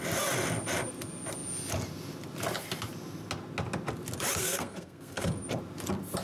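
Cordless drill-driver running in short spurts as it tightens the bolts on a kayak's thigh-pad plate, with sharp clicks and knocks of the bit and hardware in between.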